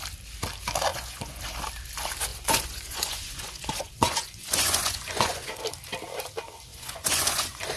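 Hands mixing a wet spice masala of chilli powder, turmeric, cumin, garam masala, ginger-garlic paste and ground tomato, giving irregular soft squishing and light clicks.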